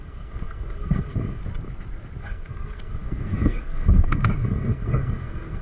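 Ride noise picked up by a chest-mounted GoPro on a mountain bike rolling over a concrete road: an uneven low rumble with scattered clicks and rattles from the bike, and a louder jolt about three and a half seconds in.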